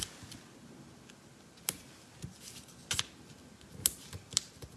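Several faint, scattered clicks and taps of fingers handling small cardstock pieces and foam adhesive dimensionals.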